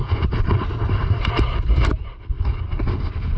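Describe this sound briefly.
Wind rumbling on a handheld camera's microphone.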